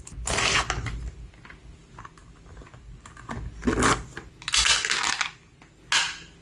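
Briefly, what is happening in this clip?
Small neodymium magnet balls clicking and clacking as slabs of them are pressed and snapped together, with scraping, rustling slides as the block is pushed into shape.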